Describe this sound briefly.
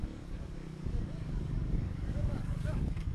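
Beach ambience: indistinct voices of people on the beach over a heavy low rumble of wind on the microphone.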